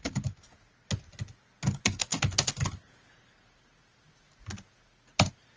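Computer keyboard keys clicking as a short line is typed in quick runs, stopping about two and a half seconds in; two lone key presses follow near the end, the last one the Enter key sending the typed message.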